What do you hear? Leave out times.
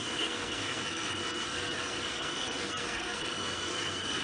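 Electric blender running steadily at full speed, churning a banana milkshake in its plastic jar.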